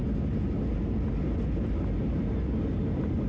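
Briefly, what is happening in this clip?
Airbus A320 landing rollout heard from the cabin: a loud, steady low rumble of the engines and the wheels on the runway.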